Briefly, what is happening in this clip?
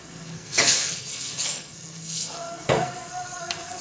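Cumin seeds crackling and popping in hot oil in a kadhai, with irregular sharp pops.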